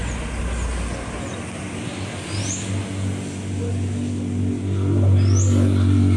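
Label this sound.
motor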